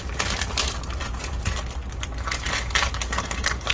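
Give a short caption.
Beef steak sizzling in oil on a hot grill pan, an uneven crackle of small pops and spits with a fine hiss.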